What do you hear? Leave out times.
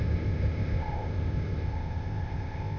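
Cessna 172's engine idling, heard from inside the cockpit as a steady low drone with air noise, throttled back for landing and rollout.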